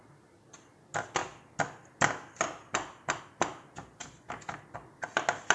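Bottom of a glass tapping down on a buttered biscuit-crumb cheesecake base in a metal cake pan, pressing it flat. The taps are soft and come about three a second, starting about a second in.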